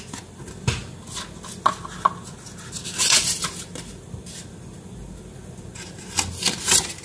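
Trading cards and a small paper note being picked out of a cardboard box and handled: faint rustles and scattered light taps, with a louder paper rustle about three seconds in and a few more near the end.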